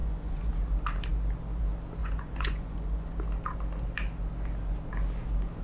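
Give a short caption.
Close-miked rubbing with irregular soft clicks and crackles as a wooden massage tool and hands work over the neck and shoulders, over a steady low hum.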